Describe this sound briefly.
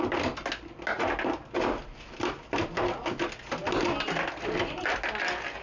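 A flat-blade screwdriver chipping and scraping built-up ice from the freezer's drain trough beneath the evaporator coil, heard as a quick, irregular run of sharp clicks and scrapes. The ice has formed because the defrost drain tube is backed up.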